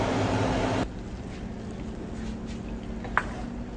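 Steady low mechanical hum of kitchen ambience, with a louder hiss over it that cuts off abruptly about a second in. A single sharp click near the end.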